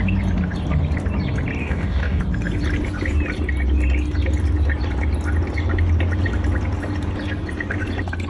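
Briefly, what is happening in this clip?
Water trickling and dripping steadily over a low hum.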